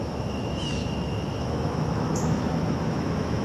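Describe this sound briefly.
Steady, high-pitched chorus of crickets trilling without pause.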